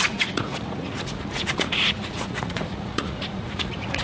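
Pickleball rally: sharp, irregular pocks of paddles striking the hollow plastic ball and the ball bouncing on the hard court, with shoes shuffling and scuffing on the court between shots.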